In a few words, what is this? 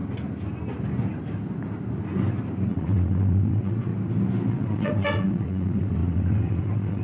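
bus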